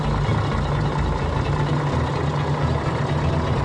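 Bus engine running steadily with a deep, pulsing rumble.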